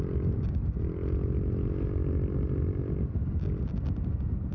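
Motorcycle with a loud exhaust running at speed and gaining speed, its engine note steady apart from brief dips about a second in and a little after three seconds, over heavy wind rumble on the microphone.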